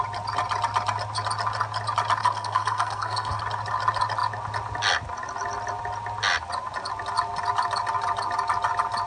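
Wind-up German singing-bird cage automaton running: its clockwork chirping mechanism gives a rapid fluttering clatter over a thin steady tone, with a couple of sharper clicks about halfway through. The chirping box is thought by the owner to probably need fixing.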